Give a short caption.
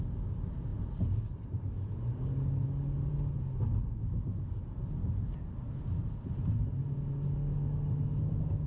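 2018 Toyota Corolla LE's four-cylinder engine revving hard under acceleration, its pitch rising and falling in several surges, over a steady low road rumble.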